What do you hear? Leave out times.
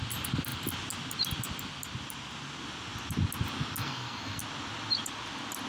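Typing on a computer keyboard: short key clicks in irregular spurts with pauses between, over a steady faint hiss.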